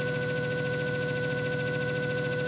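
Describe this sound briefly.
JFJ Easy Pro disc repair machine running a repair cycle: its motor gives a steady hum with a constant whine.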